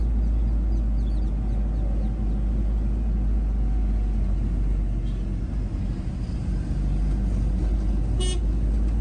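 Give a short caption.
Steady low rumble of a car driving along a road, heard from inside the cabin.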